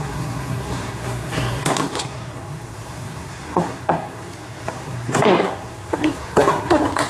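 Scattered sharp clicks and knocks of a screwdriver and hands working wiring-harness clips loose from a removed Jeep Gladiator front bumper. They come closer together in the second half.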